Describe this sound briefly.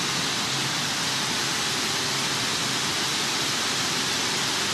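Steady, even noise of a corn flakes processing line running: electric motors and air-conveying blowers, with a thin steady high whine.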